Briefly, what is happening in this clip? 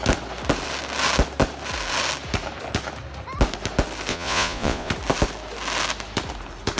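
Aerial fireworks going off in quick, irregular succession.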